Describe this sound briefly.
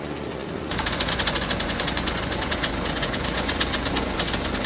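Sailboat's inboard engine running steadily at low speed.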